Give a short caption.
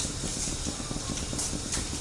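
A metal ladle turning half-steamed rice in a perforated steel colander, with faint scrapes and light clicks of the ladle against the steel, over a low steady hum.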